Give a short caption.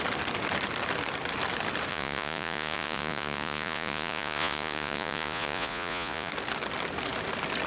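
Steady hissing patter of rain, with a faint steady hum underneath.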